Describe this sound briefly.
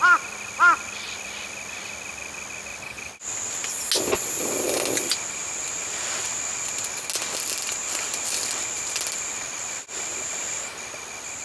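Japanese tree crickets (kantan) trilling steadily.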